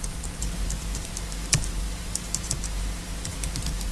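Computer keyboard typing: irregular keystroke clicks, with one louder key strike a little under two seconds in. A low steady hum runs underneath.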